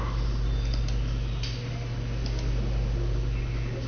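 A few sharp computer mouse clicks, one about a second in and a quick pair about two and a half seconds in, over a steady low hum.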